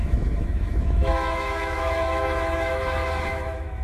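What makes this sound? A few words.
horn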